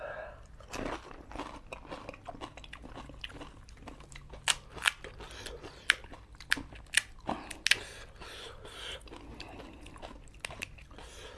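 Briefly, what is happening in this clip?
Close-miked eating of pani puri: crisp fried puri shells filled with spiced water crunching and cracking between the teeth, with chewing in between.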